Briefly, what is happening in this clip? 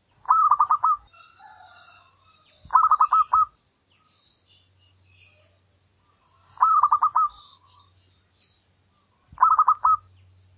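Zebra dove cooing.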